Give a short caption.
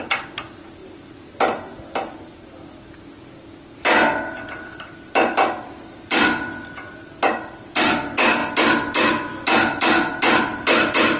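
Hammer tapping a 4 mm pin punch to drive a spring pin out of a Grizzly G0752 lathe: sharp metal-on-metal taps that each ring briefly.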